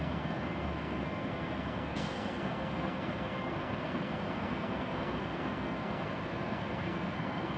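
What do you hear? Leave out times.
Cat C13 diesel engine of a Freightliner M2 bucket truck running steadily while the boom hydraulics work, with faint steady high tones over the engine noise.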